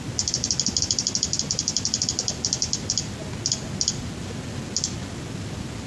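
Computer mouse button clicked rapidly, about eight clicks a second for nearly three seconds, then a few single clicks with pauses between. This is the sound of repeatedly clicking a date picker's arrow to step back through the years, then choosing a date.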